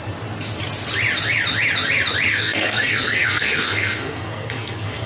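A high warbling tone, sweeping up and down about four times a second, starts about a second in and lasts about three seconds, with a single light clink near its middle.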